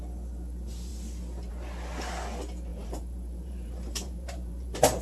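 Steady low hum with a faint click about four seconds in and a short, sharp knock about five seconds in.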